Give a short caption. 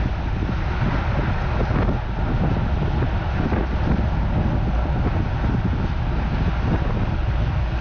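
Steady rush of wind over the microphone of a road bike moving at race speed, mixed with tyre and road noise.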